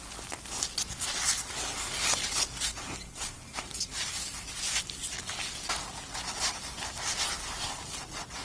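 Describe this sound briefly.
Close, irregular crisp crackling and tearing of flatbread being handled, many short sharp crackles following one another throughout.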